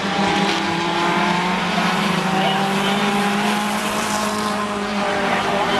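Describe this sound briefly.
Four-cylinder stock cars racing around an oval, several engines at once, their pitch rising and falling again and again as the drivers accelerate down the straights and lift for the turns.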